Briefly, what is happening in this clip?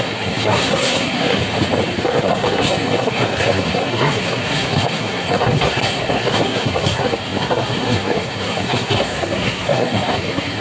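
Sabarmati Express passenger train running at speed, heard from an open coach window: a steady rumble of wheels on the rails with frequent irregular clicks and clatter from the track.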